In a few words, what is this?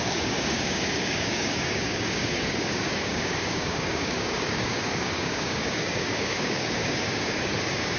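creek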